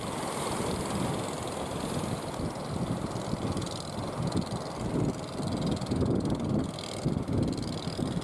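Wind gusting and buffeting the microphone, with irregular low thumps that grow stronger after about three seconds, over a steady rush of surf.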